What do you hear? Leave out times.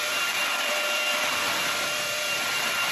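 MONCTONS cordless stick vacuum with a 320 W brushless motor running steadily with a faint whine while its floor head is pushed over a hard floor.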